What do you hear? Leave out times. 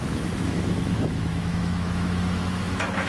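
Long-reach demolition excavator's diesel engine running and revving up and down as it works, with a few sharp cracks and knocks of debris.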